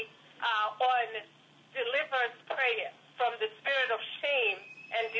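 A person speaking over a telephone line, continuously, the voice thin and narrow.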